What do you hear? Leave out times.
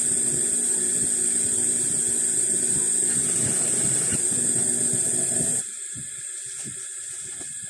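Industrial sewing machine running steadily as it stitches fabric, with a high hiss over the motor.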